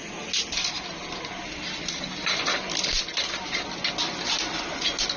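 Thin dry twigs being snapped by hand: a scattered series of sharp cracks, the loudest about two and a half seconds in.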